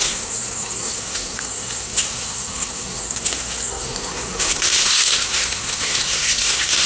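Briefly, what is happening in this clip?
Fresh leaves rustling and crinkling as they are pressed and stuffed into the mouth of a charred bamboo tube.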